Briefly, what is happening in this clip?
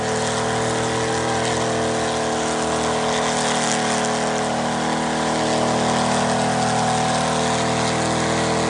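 Mud truck's engine running hard at a steady pitch as its big tires churn through a long water-filled mud pit, with the hiss and splash of thrown mud and water underneath.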